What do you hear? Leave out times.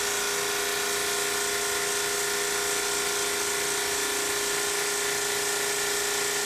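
Portable high-pressure washer switched on and running steadily, a constant motor hum over the hiss of the water jet from the spray lance.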